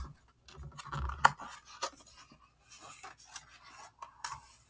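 A picture-book page being turned by hand: paper rustling and fingers brushing across the pages in a few short scratchy bursts, the loudest about one and a half seconds in.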